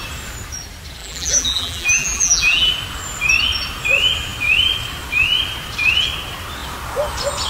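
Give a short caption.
Woodland songbirds calling and singing over a faint steady background hiss, several birds overlapping with short high calls and trills.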